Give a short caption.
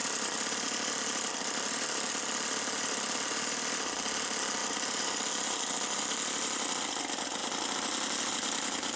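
Small O&R 1 hp two-stroke engine of a 1958 Little Wonder hedge trimmer running at high speed, with the reciprocating blades chattering. The engine speed rises and falls a few times as the carburettor is adjusted.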